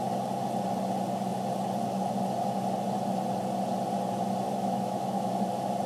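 Steady mechanical hum with hiss inside a Freightliner truck cab, unchanging throughout with no distinct events.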